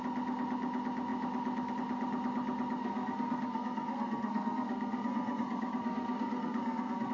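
Moore jig borer spindle running a cutter through a metal part, milling a radius: a steady machine hum with a high tone over it and a fast, even pulsing.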